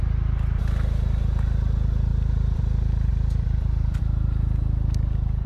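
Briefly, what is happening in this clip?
VW Golf R exhaust, with the resonator deleted by a CTS Turbo delete pipe, heard at the tailpipes.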